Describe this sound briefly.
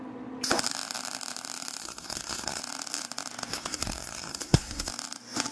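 Wire-feed (MIG) welding arc crackling on a cast iron piston.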